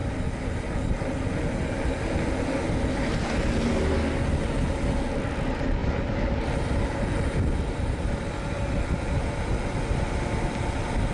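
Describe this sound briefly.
Wind rushing over the microphone of a moving bicycle, with a distant air-raid siren holding a steady tone underneath.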